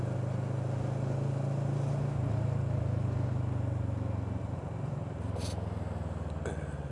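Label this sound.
motorcycle engine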